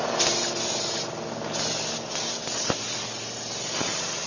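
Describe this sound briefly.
Polyurea spray gun hissing as coating is sprayed, in long spells broken by several short pauses when the trigger is let go, with a steady hum underneath.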